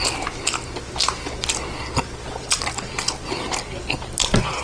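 A person chewing a mouthful of sloppy joe sandwich: faint, wet mouth clicks and smacks, with one sharper smack about four and a half seconds in.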